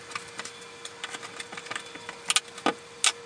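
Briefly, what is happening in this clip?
Irregular clicks, taps and scrapes of hard tile being handled and set by hand: marble wall tiles knocking and sliding against each other and the wall.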